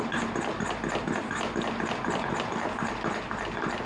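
Hand-operated vacuum brake-bleeding pump being worked, a rapid even clicking of about four clicks a second, as it draws brake fluid out through the rear caliper's bleed nipple.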